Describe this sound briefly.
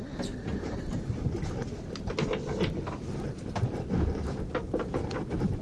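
Wind rumbling on the microphone and water around a small boat at sea, with scattered short clicks and knocks of fishing gear being handled.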